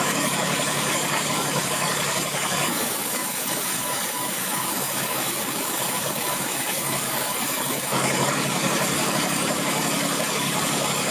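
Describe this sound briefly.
Large sawmill band saw running and sawing bengkirai hardwood into boards.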